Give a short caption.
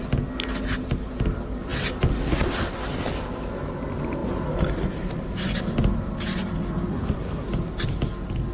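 Marker pen writing digits by hand, a quick irregular run of short scratchy strokes, over a steady low room hum.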